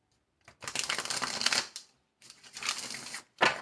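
A tarot deck being riffle-shuffled: two runs of rapid card flicks, each about a second long, then a shorter sharp burst of cards near the end.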